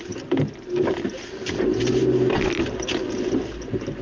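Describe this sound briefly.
Vehicle engine running steadily while driving slowly, with frequent knocks and rattles from the bumps.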